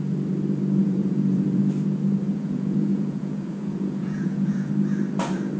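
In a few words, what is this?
bird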